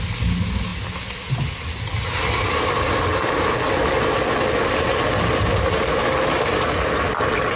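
Hot water pouring from an electric kettle into a measuring cup over a pot of sizzling sautéed vegetables, a steady rushing splash that gets louder about two seconds in. A single sharp tap near the end.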